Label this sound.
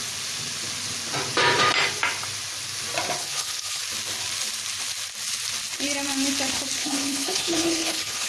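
frying food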